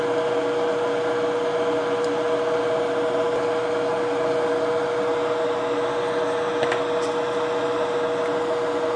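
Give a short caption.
Electric fan on a soldering bench running steadily: an even hum carrying a steady mid-pitched tone, with a few faint light ticks scattered through it.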